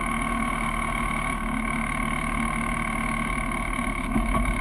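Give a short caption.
Spec Racer Ford race car's engine running at a nearly steady pitch.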